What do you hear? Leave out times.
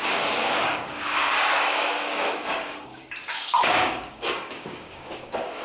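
Wide brush swishing wet coating across a plastered ceiling and wall in long rubbing strokes.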